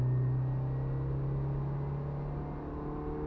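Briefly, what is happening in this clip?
Honda Civic EG6's B16A2 1.6-litre VTEC four-cylinder engine, heard from inside the stripped-out cabin, revving up under acceleration on track.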